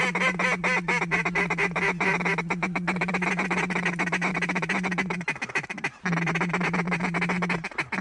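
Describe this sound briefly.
Duck calls blown in quick succession: rapid chuckling and quacking, used to pull in circling ducks, with a steady low drone underneath that breaks off several times.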